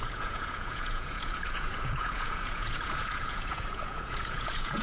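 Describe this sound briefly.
Kayak paddle strokes splashing and river water rushing past the hull.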